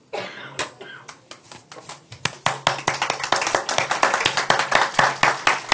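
Hands clapping in a steady quick beat, about five claps a second, starting about two seconds in. Before it, a cough and a few scattered claps.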